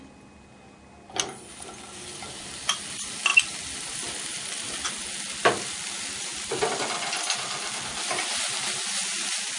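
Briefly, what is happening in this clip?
Khoa (mawa) roasting in a hot nonstick pan.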